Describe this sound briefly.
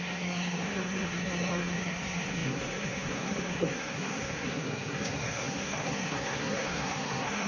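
Diesel engine of a Sumitomo hydraulic excavator running steadily at a constant pitch while it swings and dumps soil into a dump truck.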